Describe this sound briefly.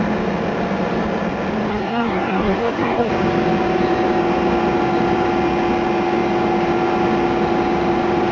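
Live-milling spindle of a Honor Seiki vertical turning lathe running an end mill through a slot in a thick metal plate: steady machining noise.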